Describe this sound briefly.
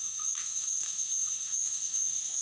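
Peanuts frying in hot oil in a wok.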